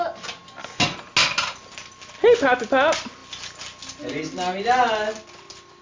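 Voices talking, with no clear words, in two short spells. A few sharp rustles or clicks come about a second in.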